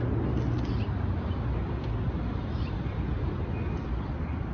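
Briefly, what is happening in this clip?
Steady low outdoor rumble of background noise, with a few faint high chirps.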